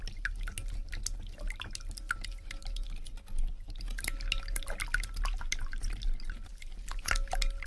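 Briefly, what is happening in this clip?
Wire whisk beating eggs, vegetable oil and brown sugar in a glass bowl: fast clicking of the tines against the glass with wet sloshing of the liquid.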